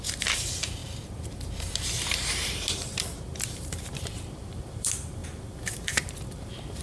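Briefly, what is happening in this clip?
A sheet of metallic foil origami paper being folded and creased by hand: quiet crinkles and sharp taps scattered throughout, with a few longer rustling sweeps as folds are pressed flat.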